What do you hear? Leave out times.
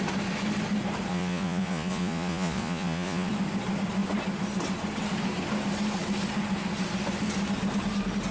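Hitachi diesel multiple unit running, heard from an open window.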